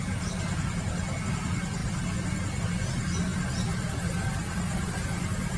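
Steady low engine-like rumble, with a few faint high chirps from small birds about half a second in and again around three and a half seconds in. The dove is not heard cooing.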